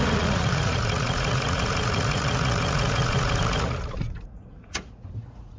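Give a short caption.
Ford 6.0 Power Stroke V8 turbo-diesel running with a steady clatter.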